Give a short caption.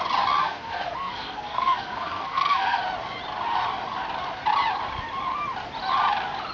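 A large flock of migrating common cranes calling overhead: a continuous chorus of many overlapping trumpeting calls.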